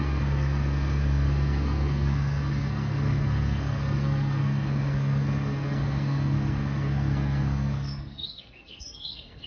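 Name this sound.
engine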